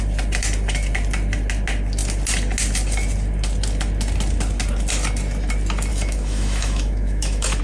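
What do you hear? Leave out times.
Light, scattered clicks and taps as agar-agar powder is emptied from its packet into a cut-glass mug and the glass is handled, over a faint low hum.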